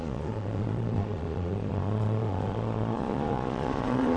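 BMW M4 GT4's twin-turbo straight-six running at a steady engine speed, heard from inside the cockpit. About three seconds in the note eases off, and it rises again near the end.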